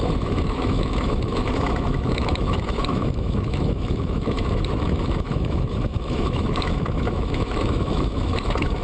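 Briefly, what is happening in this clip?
Mountain bike rolling steadily over a rough, stony track: a constant loud rumble and rattle of tyres on loose stones and the bike shaking, mixed with wind on the microphone.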